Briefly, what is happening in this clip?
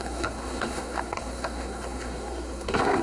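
Zigzag wiggle wire being pressed by hand into a metal channel lock over greenhouse plastic: a scatter of light sharp clicks.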